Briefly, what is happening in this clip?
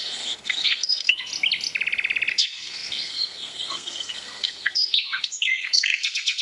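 Several songbirds singing and calling together in leafy trees, a busy mix of high chirps, fast trills and whistled phrases.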